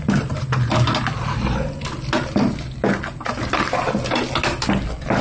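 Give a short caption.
A spatula stirring and mashing thick rice-flour dough in an aluminium pressure cooker pot, knocking and scraping against the pot in irregular sharp strikes, a few of them louder. This is the stage where rice flour is worked into boiling water to make idiyappam dough.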